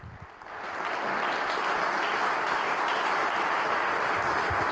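Audience applauding: the clapping starts under a second in and quickly builds to a steady round of applause.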